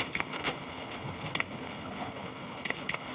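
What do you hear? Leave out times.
Computer mouse clicking.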